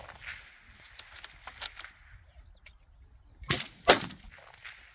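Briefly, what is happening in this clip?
Accuracy International AT .308 bolt-action rifle firing.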